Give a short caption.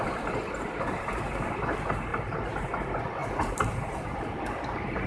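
Road noise inside a moving car's cabin: a steady low rumble of tyres on pavement and the engine, with a few faint ticks.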